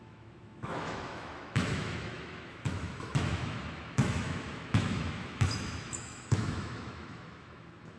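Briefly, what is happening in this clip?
Basketball bouncing and being dribbled on a hardwood gym floor, about ten echoing thuds at an uneven pace with a pause before the last two.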